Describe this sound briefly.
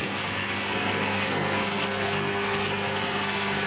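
Breakfast-cereal extrusion production line running, a steady loud machine drone with a constant low hum.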